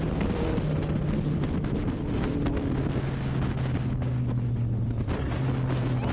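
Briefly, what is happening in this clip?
Yamaha MT-09's three-cylinder engine running under way, its revs rising and falling, with wind rushing over the microphone.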